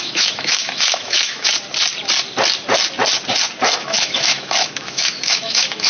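Fish scaler scraping the scales off a grouper in quick, even strokes, about four a second.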